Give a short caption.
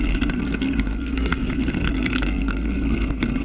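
Mountain bike riding fast down a dirt trail, heard from a bike- or rider-mounted action camera: continuous tyre-on-dirt and wind rumble with a steady buzzing drone, and constant small rattles and clicks from the bike over rocks and roots.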